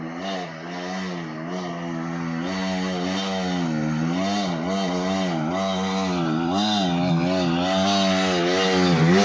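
Two-stroke enduro dirt bike engine revving up and down again and again as it climbs a steep slope, getting steadily louder as it approaches and loudest near the end as it passes close by.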